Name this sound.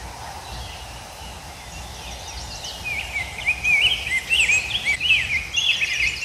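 bird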